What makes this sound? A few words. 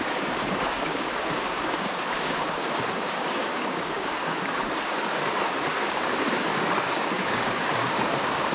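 river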